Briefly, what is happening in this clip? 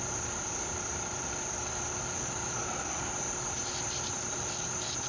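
Insects trilling in a steady, high, evenly pulsing chirp.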